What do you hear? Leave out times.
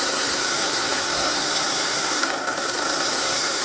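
Small Jensen model steam engines running steadily on compressed air fed through a hose for a bench test, with a constant hiss and mechanical running noise.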